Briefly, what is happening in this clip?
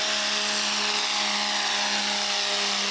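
1995 Dodge's 12-valve Cummins inline-six turbodiesel held at high revs under full load while pulling a weight sled, giving a loud, steady drone.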